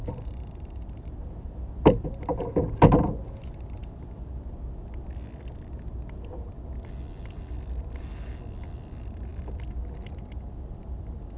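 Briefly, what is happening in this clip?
Irregular knocks and clicks on a plastic fishing kayak and its tackle while a hooked cobia is fought alongside.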